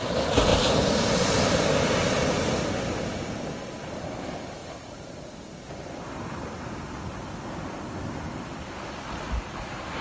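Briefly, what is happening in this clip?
Ocean surf breaking and washing up a sandy beach, rising and falling in slow surges as each wave comes in.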